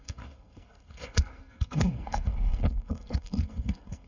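Caver's clothing and gear rustling and scraping against rock as he moves, with two sharp knocks about half a second apart in the middle.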